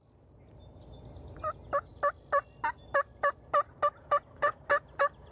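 Turkey yelping: a run of about thirteen evenly spaced yelps, about three a second, starting a couple of seconds in and stopping after the last one, with faint songbirds calling underneath.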